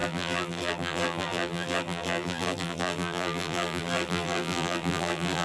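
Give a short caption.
Old Ruston & Hornsby stationary diesel oil engine with a heavy flywheel, running steadily at idle with an even, rapid firing rhythm.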